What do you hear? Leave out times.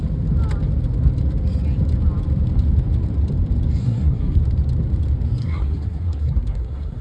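Steady low rumble of a car heard from inside its cabin in traffic, with a few faint short sounds over it.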